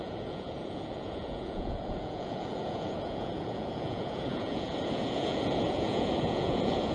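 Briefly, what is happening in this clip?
Ocean surf washing and churning against a rock ledge, with wind buffeting the microphone.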